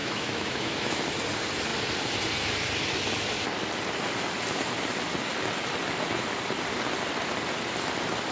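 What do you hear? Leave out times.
Heavy rain pouring down steadily onto the road and standing water, a loud even hiss. Now and then a car drives through the water on the flooded road, adding a low rumble.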